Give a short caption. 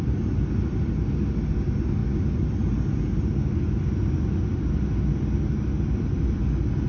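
Steady low cabin rumble of a Boeing 737-800, engine and airflow noise heard from a window seat inside the cabin, with a faint high whine above it.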